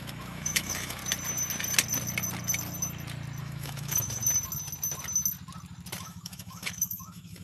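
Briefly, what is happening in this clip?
Grass and leaves rustling and a wire-mesh cage trap rattling as it is handled. There are scattered clicks.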